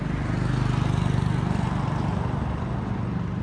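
A motor engine running with a steady low drone, growing louder about half a second in and then easing off, as of a vehicle passing.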